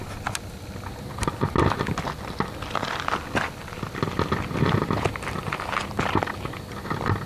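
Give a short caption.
Footsteps on a dry gravel and cobble river bar.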